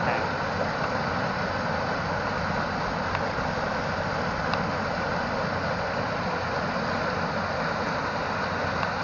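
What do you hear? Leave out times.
A steady low hum and hiss of background noise, even throughout, with no distinct events.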